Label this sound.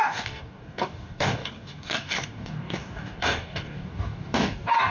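dog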